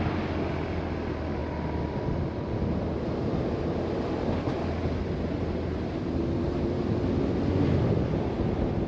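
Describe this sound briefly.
Wind rushing over the helmet microphone while riding a BMW R 1150 RS.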